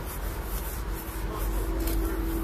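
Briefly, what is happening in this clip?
Stationary PESA Impuls 2 (EN98A) electric multiple unit giving off a steady electrical hum.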